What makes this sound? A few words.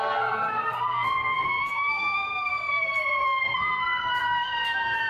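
siren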